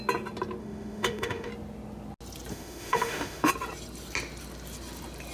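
Stainless steel pot and lid clinking as the lid is handled and the stew in the pot is stirred: a series of sharp clinks, each with a short ring, and a brief break about halfway through.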